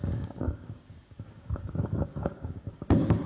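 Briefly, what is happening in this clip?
Handling noise on a roving handheld microphone as it is passed to the next questioner.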